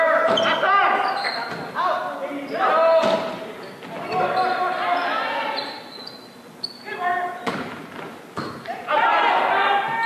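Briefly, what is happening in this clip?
Volleyball rally in a large gym: a leather volleyball struck with sharp smacks.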